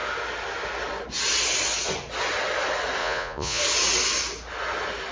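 A person breathing slowly and audibly while holding a yoga forward bend. The hissing breaths alternate louder and softer about every second, a full breath roughly every two seconds.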